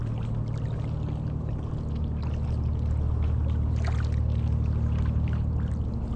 Tosny, France - Boat
A very long double boat is passing by on the Seine River. It's the Dauphin from Lafarge. It's an industrial boat pushing two enormous containers. It's transporting sand and gravels, coming from the nearby quarry.
21 September 2016, 16:00